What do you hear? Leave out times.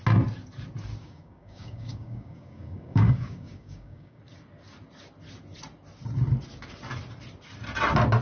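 Bristle brush scrubbing a greasy electric motor part in a shallow aluminium tray of liquid, with irregular knocks and clunks as the metal part is turned and bumped against the tray.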